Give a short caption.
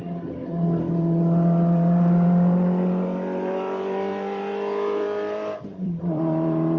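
Alfa Romeo Alfetta GTV's standard four-cylinder twin-cam engine running hard under racing load, its pitch climbing steadily through the revs.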